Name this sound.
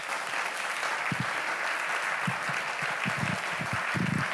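applause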